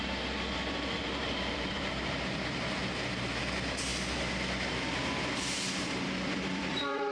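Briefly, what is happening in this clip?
Passenger train running through the station with a steady rumble, and the locomotive's horn sounding four short blasts.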